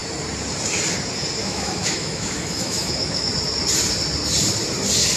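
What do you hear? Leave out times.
Insects trilling, a steady high-pitched chirring that swells louder a few times.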